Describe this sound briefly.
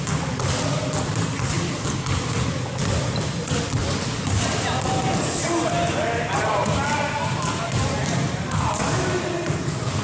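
Basketballs bouncing irregularly on a hardwood gym floor during a drill, with scattered voices of players in the background.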